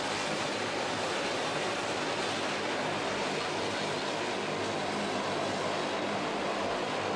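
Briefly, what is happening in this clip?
Twin turboprop engines and propellers of a De Havilland Canada Dash 8 running steadily as it rolls along the runway: a dense engine drone with a steady low propeller hum underneath.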